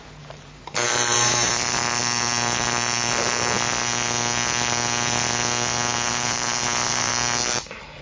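Electric tattoo machine buzzing steadily as the needle works ink into the skin of a forearm. It starts about half a second in, louder for the first moment, and stops shortly before the end.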